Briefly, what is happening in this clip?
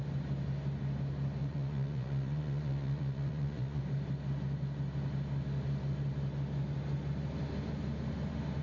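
Engine of a vehicle driving steadily along, heard from a camera on its roof: a continuous low drone.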